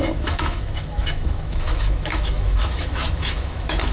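Hands rubbing seasoning into raw chicken pieces and moving them about in a roasting tray: a run of soft rubbing and short, irregular clicks, the sharpest about half a second in.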